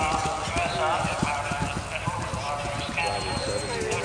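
Hoofbeats of a galloping event horse on grass as it takes a cross-country fence, a quick run of low knocks, with people talking nearby.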